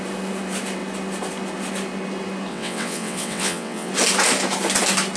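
Paintbrush scrubbing across canvas in a run of short strokes, loudest a little past the middle, over a faint steady hum.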